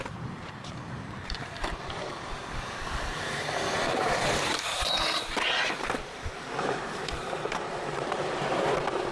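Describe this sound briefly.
Skateboard wheels rolling over concrete, with repeated sharp clacks of the board hitting the ground as tricks are popped and landed.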